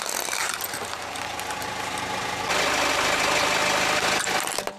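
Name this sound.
plastic crushing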